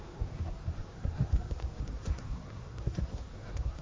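Irregular typing at a computer desk: several dull taps a second, with light sharp clicks on top.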